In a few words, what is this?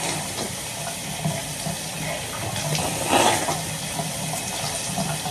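faucet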